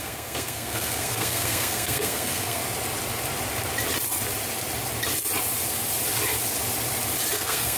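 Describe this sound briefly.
Fried rice stir-frying in a metal wok: a steady sizzle.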